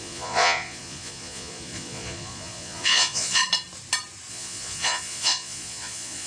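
Vegetables sizzling in oil in a metal kadai, with sharp clicks and scrapes of a spoon against the plate and pan as chopped capsicum is pushed in, one about half a second in and a cluster between about two and a half and five and a half seconds in.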